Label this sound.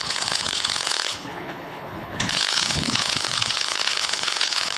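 welder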